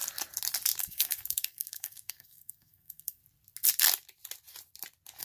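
Foil wrapper of a Pokémon TCG booster pack crinkling and tearing as it is opened by hand, a dense crackle that eases off midway, with a louder burst of crinkling about four seconds in.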